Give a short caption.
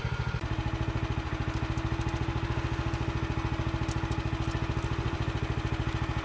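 Woodland Mills HM130Max band sawmill's engine running steadily.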